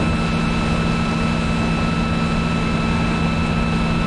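Steady background hum and hiss on the recording, with a low hum and a few faint steady high whine tones, unbroken throughout.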